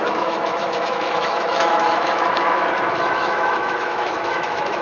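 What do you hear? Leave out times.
Airbus Helicopters EC135 helicopter flying overhead: a steady drone of rotors and turbines, with a whine of several steady tones held above it.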